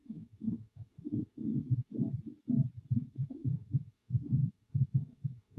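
Muffled, indistinct talking: low voices with the words not made out, coming in short syllable-like bursts.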